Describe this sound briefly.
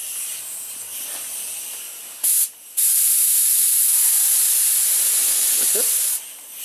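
Gravity-feed compressed-air spray gun, set to about 45 psi, spraying paint.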